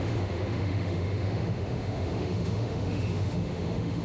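Special-effects propane flame jets burning, a loud steady low rumble.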